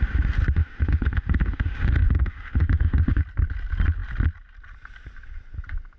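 Wind buffeting the microphone of a speed-flying pilot's camera on the final low approach, a loud rumbling rush that drops away suddenly about four seconds in as he touches down. It is followed by a few faint scuffs and clicks.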